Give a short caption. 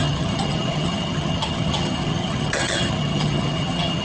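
Utensils clattering against stainless steel saucepans in several short bursts, over a steady appliance hum with a thin high whine.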